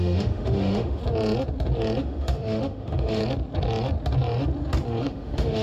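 Modified car's engine revved over and over in quick blips, its pitch dipping and climbing about twice a second, with several sharp cracks from the exhaust in among the revs.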